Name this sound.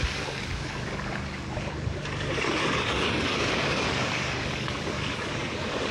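waves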